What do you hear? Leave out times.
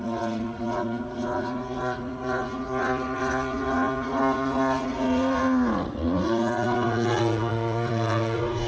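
A GP76 engine on a model aircraft drives a 24x9 Falcon propeller in a steady drone. Its pitch swoops down and back up several times.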